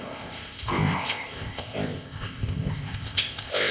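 Close-up eating sounds of a man chewing a mouthful of rice, with a low nasal hum held for about two and a half seconds from about a second in, and a couple of sharp wet mouth smacks near the end.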